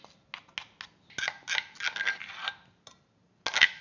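A spoon scraping crushed garlic out of a mortar bowl, in a string of short scrapes and taps against the bowl, then a brief pause and one more scrape near the end.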